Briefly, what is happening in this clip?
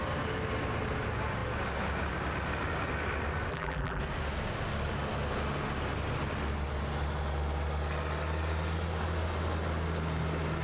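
A line of diesel farm tractors, including a John Deere, a New Holland and a Massey Ferguson, driving past one after another on a tarmac lane. The engine notes shift as each one goes by.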